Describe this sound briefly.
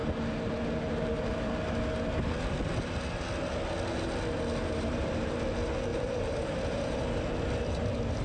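Jet boat engine running steadily at speed, its pitch shifting a little now and then, over the rush of river water along the hull.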